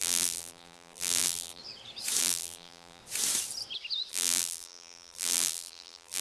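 Dry straw rustling and crackling as it is pulled out, in seven even strokes about a second apart. Faint bird chirps and a short insect trill sound in the background.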